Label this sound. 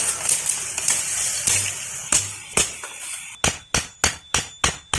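machete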